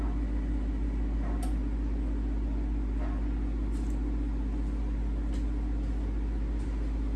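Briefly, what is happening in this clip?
Steady low background hum.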